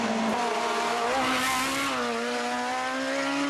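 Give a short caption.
Hill-climb race car engines revving up and down through corners.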